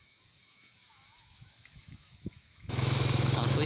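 A few faint handling clicks, then from about three seconds in a loud, steady engine-like drone starts abruptly, with a man's voice over it.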